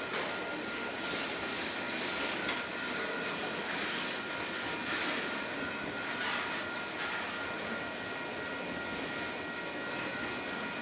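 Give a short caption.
Union Pacific manifest freight train's boxcars and autorack cars rolling steadily past on steel rails, with a thin, steady squeal from the wheels over the rolling noise.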